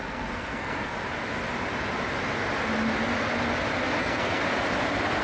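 Rubber-tyred Montréal Métro train running through the station, a steady rumble that grows slowly louder, with a low hum coming in about two and a half seconds in.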